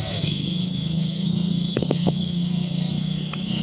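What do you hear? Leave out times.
Steady high-pitched drone of insects, with a few sharp clicks.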